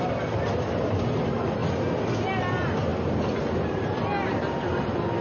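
A running children's carousel with the steady low rumble of its turning and the crowd noise around it. Children's voices mix in, with a couple of short high calls about two and a half and four and a half seconds in.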